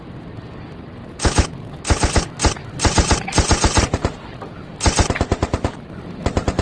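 Domestic cat chattering: rapid clicking of the jaw in a series of short bursts, about ten clicks a second. It is the excited hunting chatter a cat makes at prey it can see but cannot reach.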